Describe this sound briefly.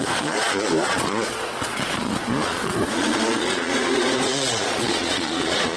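Enduro motorcycle engines revving, the pitch swinging up and down with repeated bursts of throttle.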